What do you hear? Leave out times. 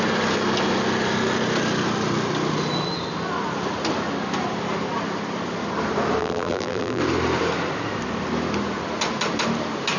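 Busy street ambience: steady traffic noise that swells and fades as vehicles pass.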